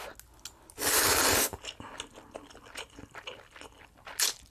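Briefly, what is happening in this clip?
A person eating spicy stir-fried instant noodles close to the microphone.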